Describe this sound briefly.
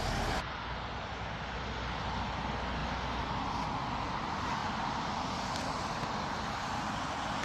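Jet airliner engines. The sound grows louder.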